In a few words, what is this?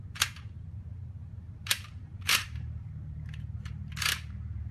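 puzzle pieces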